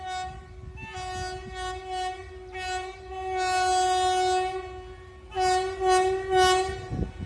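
A train's horn sounding in a series of short blasts with one longer held blast in the middle, over the low rumble of the train. Near the end the horn stops and a loud rushing noise sets in as the train reaches the microphone.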